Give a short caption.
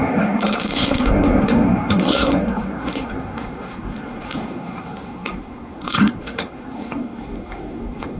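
Paper stationery being handled.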